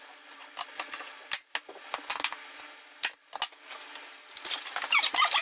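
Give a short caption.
Hand staple gun firing staples through speaker grill cloth into an MDF ring.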